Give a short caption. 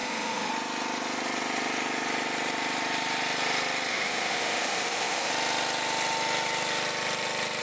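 Tecumseh small engine driving the hydraulic pump of a log splitter, running steadily at a constant speed.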